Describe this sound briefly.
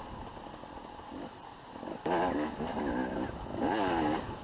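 Enduro dirt bike engine revving in repeated bursts as it picks its way over rocky single track.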